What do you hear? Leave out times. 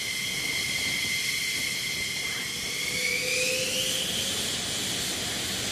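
F-15E Strike Eagle's twin jet engines running on the ground with a steady high whine over a rushing roar.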